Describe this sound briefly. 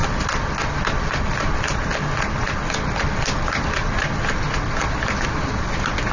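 Tarot cards being shuffled by hand.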